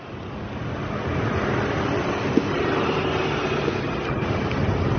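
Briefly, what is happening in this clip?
Loud, steady jet airliner noise mixed with rain and wind as a plane comes in to land.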